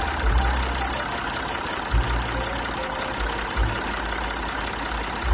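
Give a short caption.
Tractor engine sound running at idle.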